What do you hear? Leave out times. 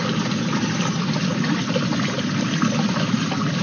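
Shallow rocky stream trickling steadily over stones.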